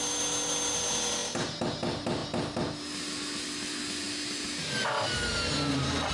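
Power tools cutting out a spot weld in the steel floor pan. A hand-held tool runs steadily, about six quick sharp knocks come about one and a half seconds in, and then a DeWalt 18V cordless drill with a spot-weld cutter bit runs, boring through the spot weld, its tone slowly falling near the end.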